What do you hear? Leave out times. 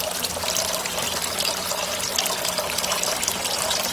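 Water pouring and trickling steadily down the tiers of a clamshell garden fountain, running on its newly replaced pump.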